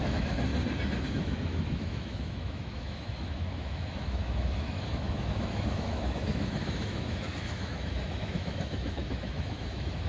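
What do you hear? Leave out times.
A CSX freight locomotive's air horn sounds a chord in several blasts as it approaches.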